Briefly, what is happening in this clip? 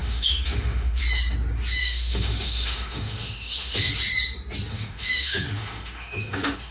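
A group of double-violet African lovebirds chirping and squawking in rapid, short high-pitched calls, with several birds calling over one another. A steady low rumble runs underneath.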